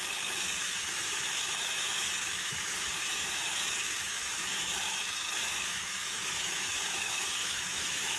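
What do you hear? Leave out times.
Electric mixer running at a steady speed, whipping egg whites in a bowl; the whir stays even throughout.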